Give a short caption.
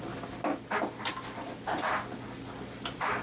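Scattered metallic clinks and knocks of a screwdriver and hardware being handled inside a wooden stereo console cabinet, a few close together near the three-quarter mark, over a faint steady low hum.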